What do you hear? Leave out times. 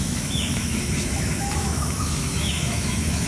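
Outdoor woodland ambience: a steady low background noise with a few faint, short bird calls scattered through.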